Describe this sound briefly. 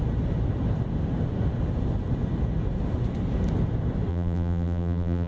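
Steady rumble and rush inside the cabin of a Taiwan High Speed Rail train running at a little over 300 km/h.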